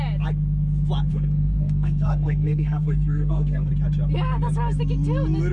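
Lamborghini Huracán Evo's V10 running, heard inside the cabin as a steady low drone, with people talking and laughing over it.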